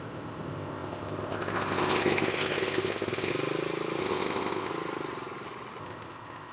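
Aircraft engine noise passing by: it grows louder for about two seconds, holds for about three, then fades away, with a fast even beat running through it.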